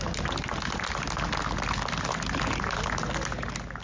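Small audience applauding, the clapping tailing off near the end.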